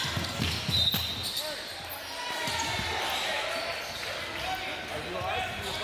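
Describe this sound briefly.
Basketball dribbled and bouncing on a gym's hardwood floor amid continuous spectator chatter and calls, echoing in a large hall.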